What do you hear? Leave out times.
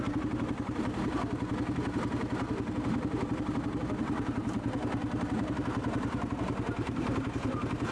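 Polaris Predator 500 ATV's single-cylinder four-stroke engine idling steadily.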